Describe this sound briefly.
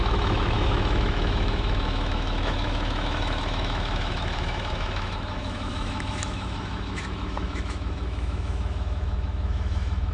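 2007 Land Rover Discovery 3's 2.7-litre TDV6 diesel engine idling steadily.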